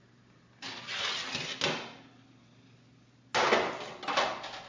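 Metal baking sheet scraping as it slides out of the oven along the rack, then clattering several times about three and a half seconds in as it is set down on the stovetop's metal burner grates.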